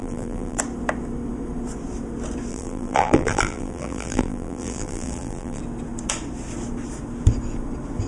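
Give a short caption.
Irregular clinks and knocks as coffee gear is handled, about a dozen spread through, over a steady low hum.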